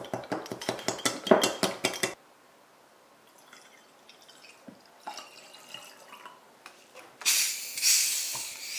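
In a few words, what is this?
spoon stirring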